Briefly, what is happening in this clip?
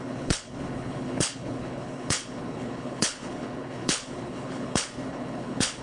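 Marx generator firing over and over, its spark snapping across a 7-inch electrode gap through salt-water mist.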